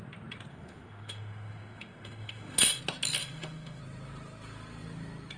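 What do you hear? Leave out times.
Metal clinks and clicks of a socket wrench and extension bar working the bolts of an aluminium manual-transmission case.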